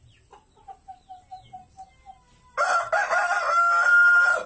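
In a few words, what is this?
rooster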